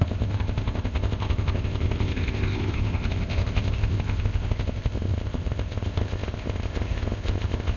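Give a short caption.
Loud small-block Chevy V8 in a gasser-style Chevrolet hot rod running at low speed with a steady, heavy beat.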